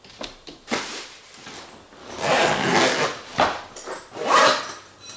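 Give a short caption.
A suitcase being handled and set upright.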